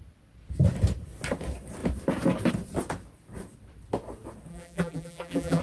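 A cat scuffling with a cardboard box on a wooden floor: an irregular run of thumps, scrapes and cardboard knocks starting about a second in.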